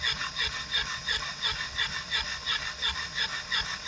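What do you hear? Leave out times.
Beamex ePG electric pressure pump running with a rapid, even pulsing as it raises the pressure toward the 5 bar calibration point.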